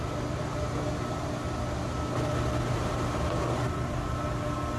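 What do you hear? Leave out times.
Steady hum of running machinery with a few steady tones.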